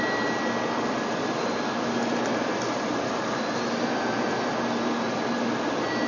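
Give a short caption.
Steady rumble and hiss of train noise on a Shinkansen station platform, with a few faint high tones coming and going.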